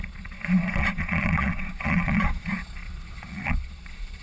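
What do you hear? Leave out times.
Skis hissing and scraping over packed, groomed snow in several separate bursts as the skier turns.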